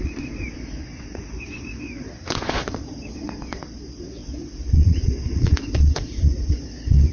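Outdoor field ambience: a bird repeating a short, high trill of quick chirps, a single sharp click about two and a half seconds in, and low rumbling from about five seconds in.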